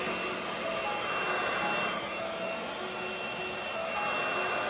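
Corded electric leaf blower running steadily: a rush of blown air with a high, steady motor whine.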